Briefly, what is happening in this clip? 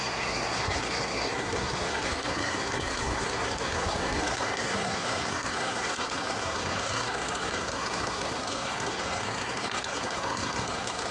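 Yamaha 50 outboard motor idling as the small boat moves slowly, with water lapping and trickling against the hull. A few light clicks and knocks.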